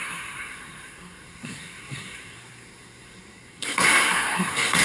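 Squash ball struck hard twice near the end, about a second apart, each sharp crack ringing on in the bare walled court. A couple of light taps come earlier.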